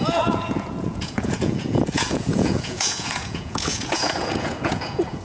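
Skateboard trucks and wheels knocking and scraping on the metal rail of a rack, with a string of sharp clacks and a loud clack about four seconds in as the board comes down on the pavement.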